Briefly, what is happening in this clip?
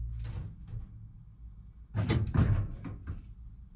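Clunks and knocks of scrap being loaded into a car.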